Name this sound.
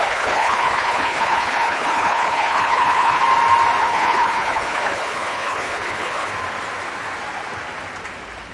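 audience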